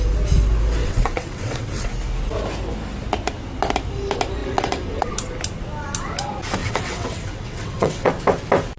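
Sharp clicks and taps of a hand and cloth against a motorcycle's plastic body panels and instrument cluster while it is wiped down. They come in irregular groups, a cluster in the middle and a quick run of four near the end.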